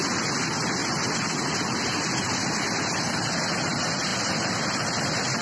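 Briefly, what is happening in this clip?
The Yamuna river in flood, a steady loud rush of fast, churning floodwater.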